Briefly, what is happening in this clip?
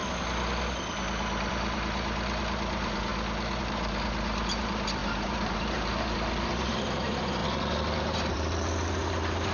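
Caterpillar 977 crawler loader's diesel engine running just after starting, its speed rising and falling several times. Faint high squeals come and go.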